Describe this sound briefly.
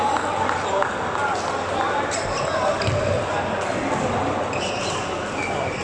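Badminton hall during play: rackets striking shuttlecocks and players' footwork on the courts, with the chatter of voices echoing in the large room.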